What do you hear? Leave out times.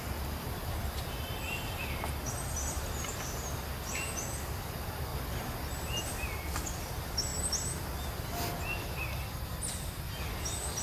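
Outdoor ambience.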